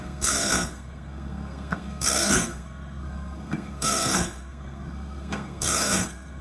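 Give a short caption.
Woodland Mills bandsaw blade sharpener running on its upgraded faster motor, grinding one tooth after another.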